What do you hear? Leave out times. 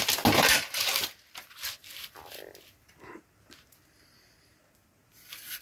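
Cardboard being handled and slid about on a workbench.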